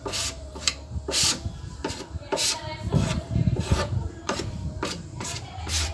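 Plastic spatula scraping wood putty onto an MDF speaker box in short, repeated strokes, about a dozen of them at an uneven pace. A few low thumps come near the middle.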